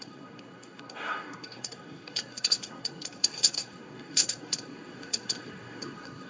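A short horn-like toot about a second in, then a run of sharp, irregular clicks and light clinks of small hard objects.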